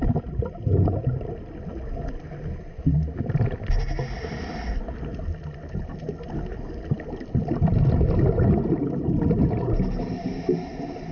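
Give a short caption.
Scuba regulator breathing heard through an underwater camera: exhaled bubbles rumble and gurgle.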